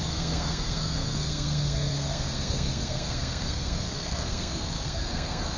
in the Park, next to the traditional market, Traffic Sound, Cicadas cry
Binaural recordings, Sony PCM D50
New Taipei City, Taiwan, 20 June, 10:42